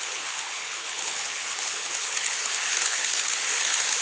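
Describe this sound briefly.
Model railway train running on sectional plastic track, a steady rattle of wheels on rails and motor whir.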